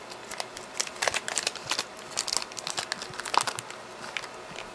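Irregular light clicks, taps and rustles of a small chip and tools being picked up and handled on a micro-soldering bench, with one sharper click about three and a half seconds in, over a steady hum.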